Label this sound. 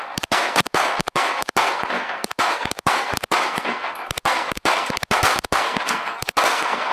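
handgun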